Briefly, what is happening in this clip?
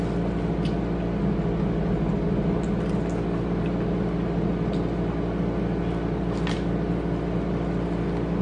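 A steady mechanical hum built of several steady low tones, with a few faint clicks scattered through it.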